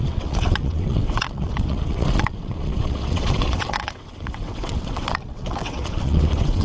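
Wind buffeting a helmet camera's microphone and tyre rumble on a dirt trail as a fully rigid Redline Monocog singlespeed mountain bike descends at speed. Scattered sharp clicks and rattles come from the bike jolting over bumps. The rush eases briefly about halfway through.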